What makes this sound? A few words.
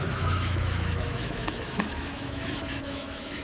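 whiteboard eraser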